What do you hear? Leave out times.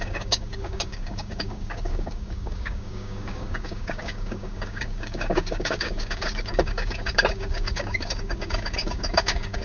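Light, irregular clicks and scrapes of plastic and metal parts being handled at a car headlight's bulb opening, as the H4 adapter and retaining nut of a bi-xenon projector retrofit are fitted by hand.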